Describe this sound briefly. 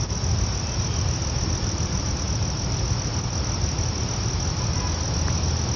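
Crickets trilling steadily at a high, even pitch, over a low steady rumble.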